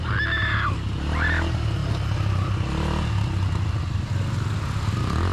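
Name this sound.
ATV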